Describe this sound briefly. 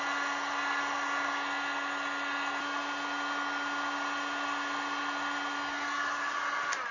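Handheld heat gun running steadily.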